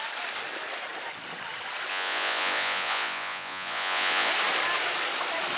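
Small waves washing over a stony shoreline, the wash swelling and fading every second or two.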